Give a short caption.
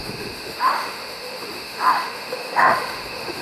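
A vixen (female fox) in heat calling again and again.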